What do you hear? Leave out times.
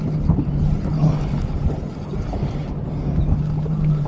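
Small boat's motor humming steadily, with a few short breaks, under wind and water noise.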